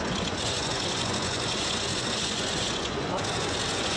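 Steady outdoor ambient noise: a low vehicle rumble with a high hissing band that fades in and out.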